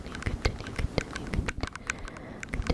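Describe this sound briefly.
A brush stroked and scratched directly on the microphone: dense, crackly scratching made of many sharp ticks, with a couple of brief lulls.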